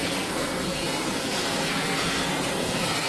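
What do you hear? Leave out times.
Steady workshop machinery noise.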